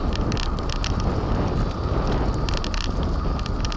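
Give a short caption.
Bicycle riding along a cracked asphalt street: steady wind on the microphone and road rumble, with frequent small clicks and rattles from bumps.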